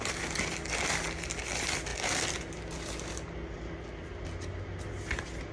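Plastic packaging crinkling and rustling as it is handled, for about three and a half seconds, then a single sharp click about five seconds in.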